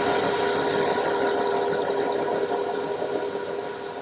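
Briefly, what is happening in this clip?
CNC mill cutting a metal block with a roughing end mill.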